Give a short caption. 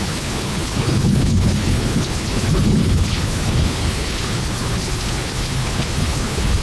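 Heavy rain pouring steadily on lawns, pavement and trees.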